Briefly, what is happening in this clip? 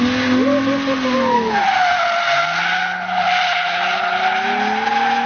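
Race car engine revving up and down over and over, its pitch rising and falling, with tyres squealing and skidding as it drifts.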